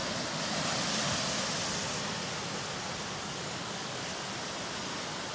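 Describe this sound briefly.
Ocean surf breaking and washing ashore in a steady rush.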